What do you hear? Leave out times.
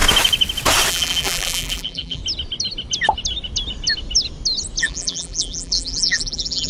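Songbirds chirping.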